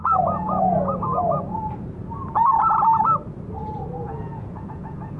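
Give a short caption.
Zebra doves (perkutut) singing back and forth.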